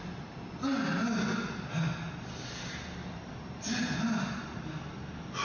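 A man breathing hard under exertion, with about four forceful, partly voiced exhales or grunts spaced one to two seconds apart as he works through a high-rep set of dumbbell curls.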